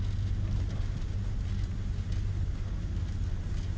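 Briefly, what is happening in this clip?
Vintage AEC Routemaster double-decker bus on the move, heard from the upper deck: a steady diesel engine drone with scattered rattles and knocks from the body.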